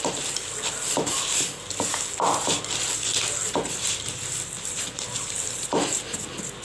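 Hands mixing crumbly naan khatai biscuit dough in a bowl: soft rubbing and pressing, with a few light knocks of hand or fingers against the bowl, the loudest about two seconds in.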